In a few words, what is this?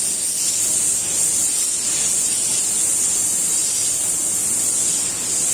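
airbrush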